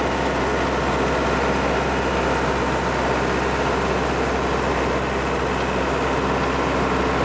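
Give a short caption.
John Deere compact tractor's diesel engine running steadily under load, driving a PTO-powered soil conditioner whose rotor churns through dirt.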